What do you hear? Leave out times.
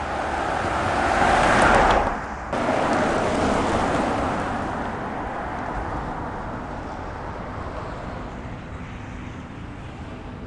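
A Volkswagen Touareg Hybrid SUV driving past.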